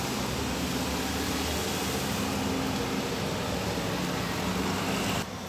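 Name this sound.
hum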